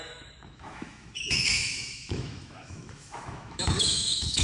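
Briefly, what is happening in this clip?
Basketball bouncing on a hardwood gym floor, several separate thuds, echoing in a large hall, with voices in the background.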